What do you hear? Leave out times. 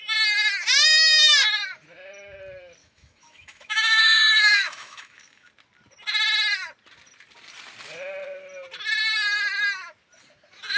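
Young goat kids bleating, about nine separate calls at differing pitches from more than one animal.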